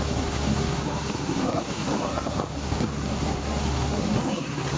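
Boat engine running steadily as a low hum while under way, with the wash of the churning wake and wind buffeting the microphone.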